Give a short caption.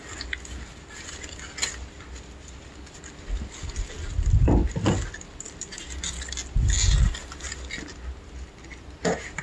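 Hands packing silk moss around a potted orchid and handling its pot.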